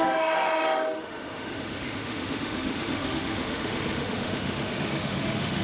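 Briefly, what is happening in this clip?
Canadian Pacific freight train passing close by.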